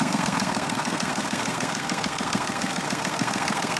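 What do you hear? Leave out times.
Massey Ferguson 35 Industrial tractor engine running steadily at idle, turning over again after being seized from standing.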